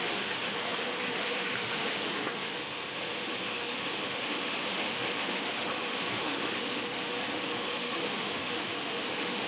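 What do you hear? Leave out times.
A large aluminium pot of water boiling hard over a gas fire: a steady rush of bubbling and hissing.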